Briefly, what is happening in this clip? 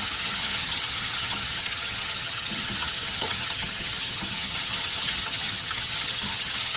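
Bacon strips, and later julienned green peppers, sizzling steadily in oil in a nonstick frying pan. Cooking chopsticks stir the food, with occasional light clicks and taps against the pan.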